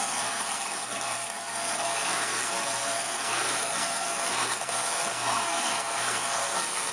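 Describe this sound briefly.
Large Tesla coil firing, its arcs making a loud, harsh, steady buzz.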